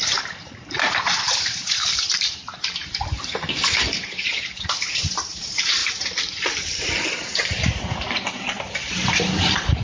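Water splashing and sloshing on a concrete cow-shed floor as it is washed down, with a loud splash about a second in as water is thrown out of a container.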